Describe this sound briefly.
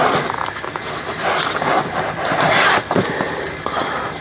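Paperboard retail box handled and worked open by hand: scraping and rustling of the cardboard.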